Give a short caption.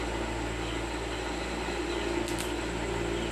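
Steady fan-like drone with a low mains hum and a thin steady high whine, from a single-board IGBT inverter welding machine switched on for testing.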